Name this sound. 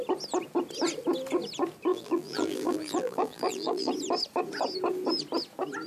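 rooster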